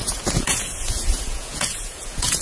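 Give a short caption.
A few sharp cracks and knocks at irregular intervals, from wood being snapped off or cut by hand.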